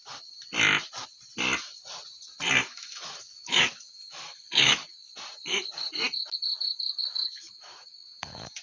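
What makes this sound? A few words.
pig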